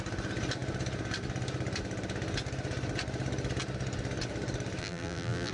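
Engine-driven grain threshing machine running steadily, with a sharp tick repeating a little under twice a second, and threshed grain hissing out of the chute onto a tarp.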